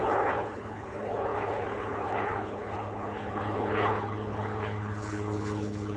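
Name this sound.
diesel locomotive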